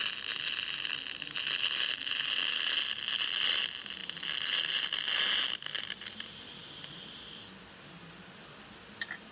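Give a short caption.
TIG welding arc on brass.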